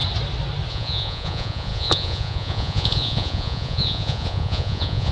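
Short high chirps repeated roughly once a second over a steady low rumble, with one sharp click about one and a half seconds in.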